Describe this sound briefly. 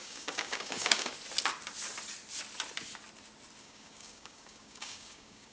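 Folded paper road map being handled and unfolded.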